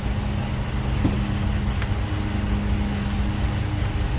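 Ram pickup truck's engine idling steadily with an even low hum.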